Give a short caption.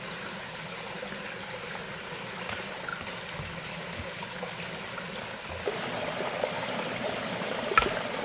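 Steady running water of a rocky forest stream, its level shifting abruptly a few times, with a few faint knocks.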